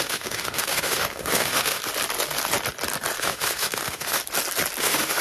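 Plastic packaging crinkling and rustling in irregular crackles as a boxed vinyl Pop figure is pulled out and its plastic bag is worked at.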